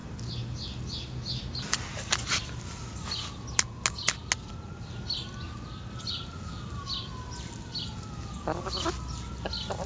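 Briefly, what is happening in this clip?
Outdoor ambience.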